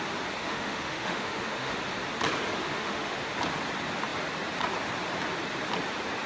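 A marching squad's boots stamping on a hard hall floor in unison, one sharp stamp a little more than once a second, over a steady hiss of hall noise.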